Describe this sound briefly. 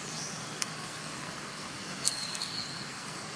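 Outdoor ambience.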